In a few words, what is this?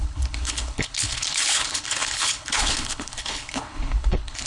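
card pack wrapper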